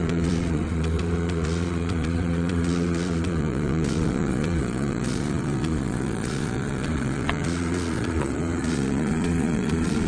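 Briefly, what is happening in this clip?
Mountfield SP535 HW self-propelled petrol lawn mower running steadily while cutting grass.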